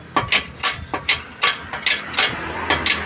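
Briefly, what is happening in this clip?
Red hydraulic bottle jack being pumped by hand to raise a car.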